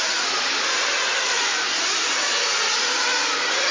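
Radio-controlled nitro sprint cars' small two-stroke glow engines buzzing steadily at high revs as the cars race.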